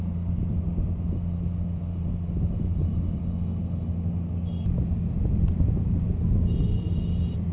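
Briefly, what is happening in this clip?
Mutton leg crackling as it roasts over the fire, over a steady low rumble with a constant hum.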